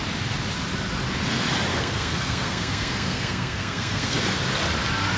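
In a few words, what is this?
waves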